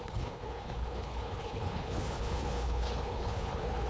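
Steady low room hum with chalk writing on a blackboard: a sharp tap of the chalk shortly after the start and faint scratching strokes about halfway through.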